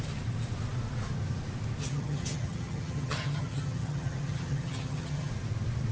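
A steady low machine hum in a food stall's kitchen, with scattered sharp clinks and clatter of metal trays and utensils. One clink about three seconds in rings briefly.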